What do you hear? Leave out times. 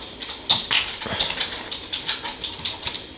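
Light clicks, taps and scrapes of nail-stamping tools on a metal stamping plate as polish is brushed onto the plate and the excess is scraped off.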